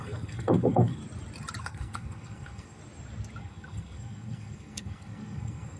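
Water lapping quietly against the hull of a small river boat, with two loud thumps close together about a second in.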